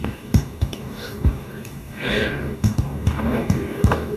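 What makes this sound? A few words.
stylus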